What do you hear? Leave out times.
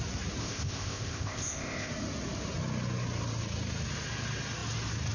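Outdoor background noise.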